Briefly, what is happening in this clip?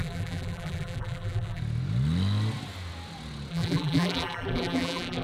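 Porsche 911 GT3's naturally aspirated flat-six idling steadily.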